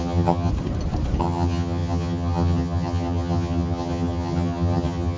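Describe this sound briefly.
Steam engine running, its cylinder and valve gear beating in a fast, even rhythm.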